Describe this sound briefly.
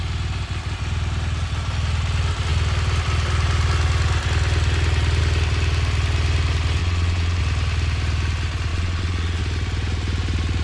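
BMW R1200 GS motorcycle's flat-twin boxer engine idling steadily.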